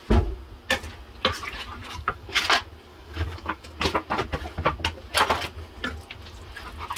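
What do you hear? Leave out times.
Wooden spoon stirring and scraping in a stainless steel saucepan of vegetable sauce, giving irregular clicks and soft knocks.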